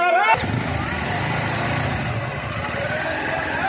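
A man's voice for the first half-second, then several 200 cc motorcycle engines running steadily, with crowd noise behind.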